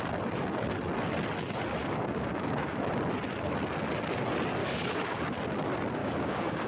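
Steady wind noise on the microphone of a Honda XRM 125 Fi motorcycle at riding speed, with the bike's engine and road noise mixed in.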